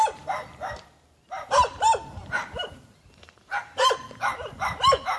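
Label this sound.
dog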